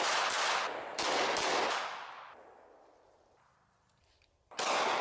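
Handgun firing in rapid strings of shots: two quick strings in the first two seconds, their echo fading away, then another string near the end.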